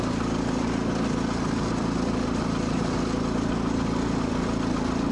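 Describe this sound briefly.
Sears Suburban SS12 garden tractor engine running steadily, holding an even speed.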